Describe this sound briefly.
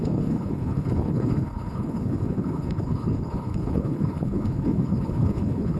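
Wind rumbling over a handlebar-mounted GoPro's microphone on a moving bicycle, mixed with tyre and road noise, a steady loud low rush.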